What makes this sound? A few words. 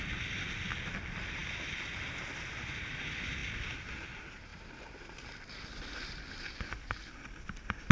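snowboard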